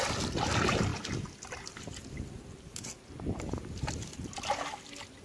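Shallow water splashing and sloshing as hands work through it, loudest for about a second near the start, then a few smaller splashes.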